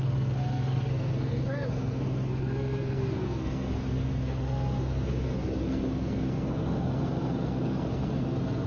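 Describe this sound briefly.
Steady drone of a small propeller aircraft's engine heard from inside the cabin.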